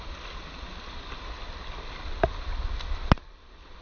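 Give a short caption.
Fast, shallow stream rushing over rocks, a steady hiss of water, with a low rumble on the microphone.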